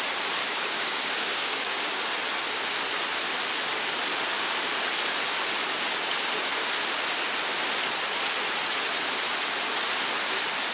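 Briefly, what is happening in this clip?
Heavy tropical rain pouring onto paved ground, a dense, even hiss that holds steady throughout.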